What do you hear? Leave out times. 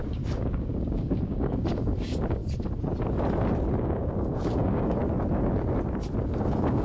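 Steady wind buffeting the microphone, a loud low rumble, with scattered light clicks over it.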